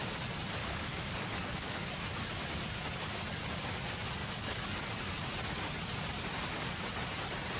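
Steady, high-pitched drone of insects in the forest, unbroken and unchanging, over an even background hiss.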